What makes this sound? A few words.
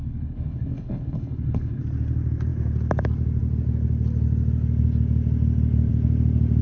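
car engine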